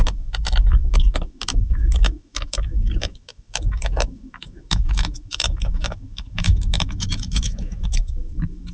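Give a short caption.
Precision screwdriver taking out the small screws of a MacBook Air logic board: scattered light metallic clicks and ticks at an uneven pace, over low handling thumps.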